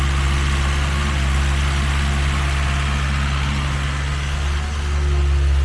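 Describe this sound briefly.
Compact excavator's diesel engine running steadily.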